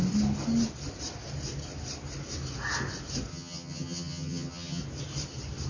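Wooden hand churn (mathani) twirled back and forth between the palms in a steel pot, churning butter: a quick, even run of soft swishing, scraping strokes.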